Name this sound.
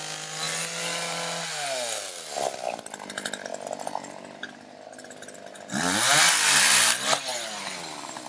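chainsaw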